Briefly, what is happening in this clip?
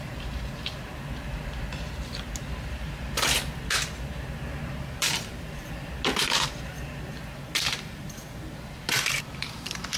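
Cardboard treat boxes being folded and assembled by hand: scattered sharp snaps and taps of the card as flaps are pushed in.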